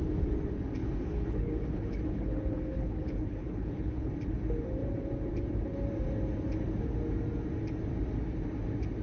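Car cruising at highway speed, heard from inside the cabin: steady road and engine noise, with a faint tick about once a second.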